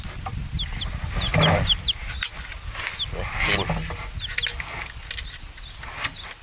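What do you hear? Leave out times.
Chickens clucking and calling in the background.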